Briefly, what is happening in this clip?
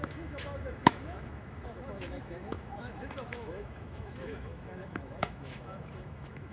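Tennis balls struck by rackets.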